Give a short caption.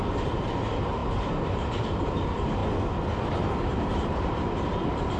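Piccadilly line 1973 Stock tube train running at speed, heard from inside the carriage: a steady, loud noise of wheels on rails with a faint steady whine.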